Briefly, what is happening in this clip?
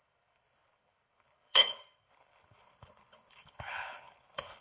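Fork clinking and scraping on a plate during a meal, in irregular sharp knocks.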